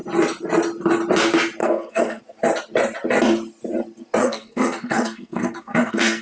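Scissors cutting through blouse cloth: a quick, even run of snips, about four a second.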